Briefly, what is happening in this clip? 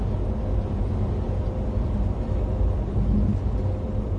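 Steady low drone of a vehicle's engine and tyres heard from inside the cab while driving at highway speed.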